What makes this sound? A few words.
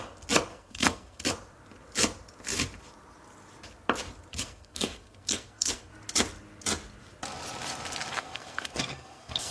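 knife chopping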